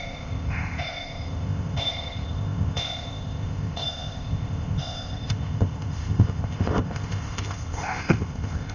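Mercedes-Benz cabin warning chime: a short ringing tone repeating about once a second, which stops about five seconds in. After it come light clicks and rustling from handling inside the car.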